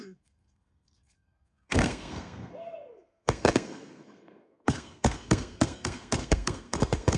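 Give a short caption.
Consumer fireworks going off.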